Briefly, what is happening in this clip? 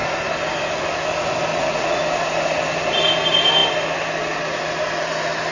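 Electric blower attachment of a VERX VMB-1601 battery backpack sprayer running steadily, a fan whine over a rush of air as it blasts out spray mist.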